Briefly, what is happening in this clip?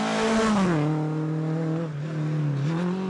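Lada rally cars' engines revving hard, the pitch climbing and falling back again and again through gear changes and lifts as the cars pass one after another.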